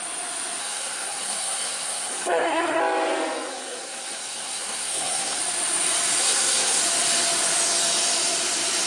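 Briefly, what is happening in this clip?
CSX freight train with GE locomotives (ET44AH leading) approaching and passing overhead on a stone viaduct. The rumble builds.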